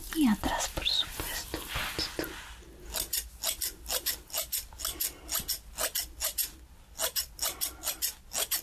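Hair-cutting scissors snipping through hair in a quick, crisp run of snips, about three or four a second, starting about three seconds in.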